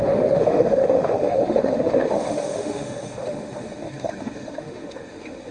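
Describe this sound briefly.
Scuba regulator exhaust.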